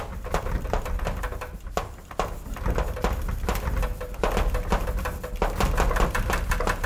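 Chalk writing on a blackboard: a rapid, irregular run of taps and scratches as words are written out.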